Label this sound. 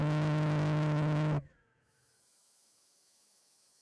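pulsejet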